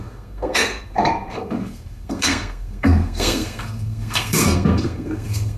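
Clunks and clicks of a small metal crank being handled and fitted into the router lift of a workshop router table: about seven separate knocks, the loudest at the very start and about four and a half seconds in.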